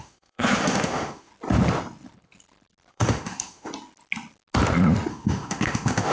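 Computer keyboard keys clicking as a short phrase is typed, with a few soft breaths close to the microphone. There are dead-silent gaps between the bursts.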